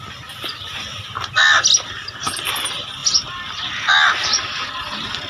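A crow cawing twice, about two and a half seconds apart, with small birds chirping faintly in between.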